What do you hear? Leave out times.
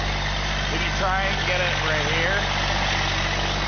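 Massey Ferguson compact tractor's diesel engine running steadily while it works its front loader, heard from the seat.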